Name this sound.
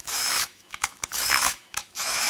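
impact wrench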